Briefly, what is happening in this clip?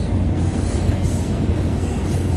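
Amtrak California diesel locomotive standing with its engine running, a steady low drone, close by. Brief high-pitched squeals of train wheels and metal come and go over it.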